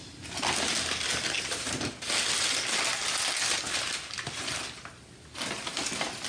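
Gift packaging being torn open and crinkled by hand, in irregular rustling bursts with a short pause about four and a half seconds in. A brief falling voice sound right at the start.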